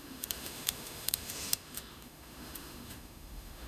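Small fly-tying scissors snipping several times in quick succession: a cluster of faint, sharp little clicks between about half a second and two seconds in.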